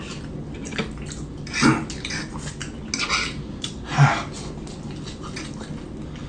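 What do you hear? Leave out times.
Metal forks clinking and scraping against a baking tray while picking at fish and rice, in irregular small clicks.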